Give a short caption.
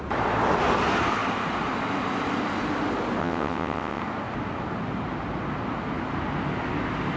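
Road traffic: cars passing by one after another, the noise swelling and fading several times.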